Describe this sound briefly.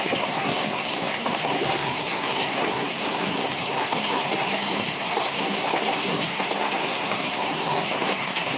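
Water of a shallow rocky stream flowing steadily around boulders, a continuous even rush with no distinct splashes.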